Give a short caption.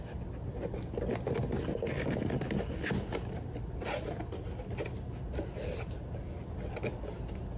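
Small cardboard box opened by hand.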